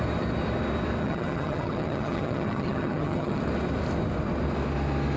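Jet aircraft noise: a steady, loud rushing with a faint high whine held constant. A low hum joins near the end.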